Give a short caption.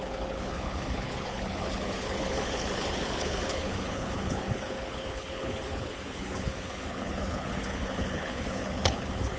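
Citroën Jumper van's diesel engine idling steadily, a constant hum.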